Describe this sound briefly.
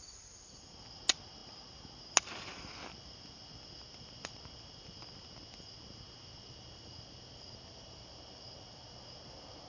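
Steady high-pitched trilling of an insect chorus.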